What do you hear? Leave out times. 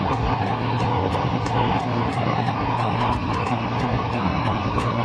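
Diesel engine of a heavily loaded flatbed truck running steadily under load at low speed, a constant low drone.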